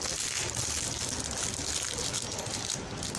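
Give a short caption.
Clear plastic wrap crinkling and tearing as it is handled and cut away from a cardboard box, in irregular crackles.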